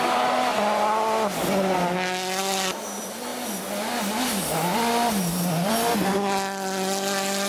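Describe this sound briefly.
World Rally Cars driven flat out on snowy gravel roads, engines revving hard with pitch swinging up and down through gear changes as they pass. The sound jumps abruptly several times from one car's pass to the next.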